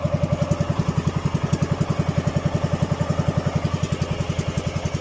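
Outrigger boat's engine running at a steady speed, an even rapid beat of about ten pulses a second. The sound cuts off abruptly just before the end.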